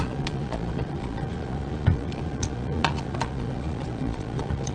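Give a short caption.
Scattered small clicks and ticks of a screwdriver turning the speaker screws out of a Garrett AT Pro metal detector's plastic control box, at irregular intervals.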